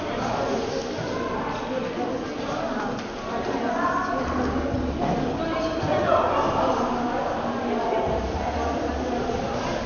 Berlin, Urbanstr., Nachbarschaftshaus - inner hall ambience
Sommerfest Nachbarschaftshaus (summer party at neighbourhood house), people of all ages from the neighbourhood gather here, the building also hosts a kindergarden. inner hall ambience.
Berlin, Germany, June 2011